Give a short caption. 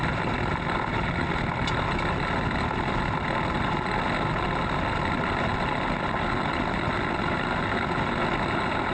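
Polaris RZR side-by-side driving over a gravel and dirt track, picked up close to the wheels.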